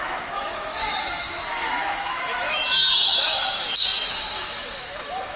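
Voices calling and shouting across a large, echoing sports hall during a youth wrestling bout, with a high steady tone for about a second near the middle and a sharp knock about four seconds in.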